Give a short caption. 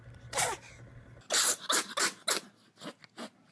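A cat sneezing: two single sneezes.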